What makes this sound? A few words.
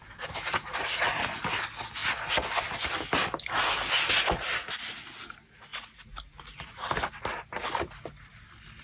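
paper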